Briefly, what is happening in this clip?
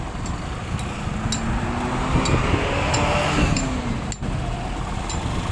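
Motorcycle engine running while riding slowly through congested traffic, other vehicles' engines around it. The engine pitch rises and falls with the throttle.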